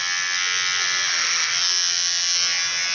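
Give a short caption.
Handheld electric hair trimmer.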